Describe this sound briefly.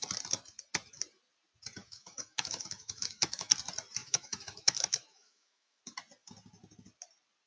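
Typing on a computer keyboard: rapid keystroke clicks in several bursts, separated by short pauses.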